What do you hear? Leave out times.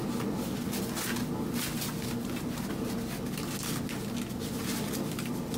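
Young puppies' paws scuffling and patting on plastic-backed pee pads, with scattered light clicks and rustles over a steady low hum.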